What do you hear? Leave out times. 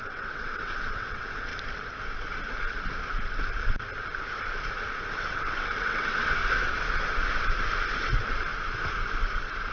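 Whitewater rapids rushing steadily at high flow, heard from a kayak in the current.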